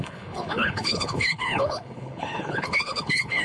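A child's high-pitched, wordless vocal sounds: two short runs of rising and falling squeals, about half a second in and again near the end.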